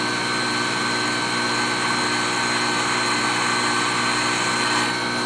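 Jeweler's lathe running at a steady speed, its motor and spindle giving an even hum with a steady high whine, while a carbide countersink in a drill runner spots a center hole in the turning stock. A brief click comes right at the end.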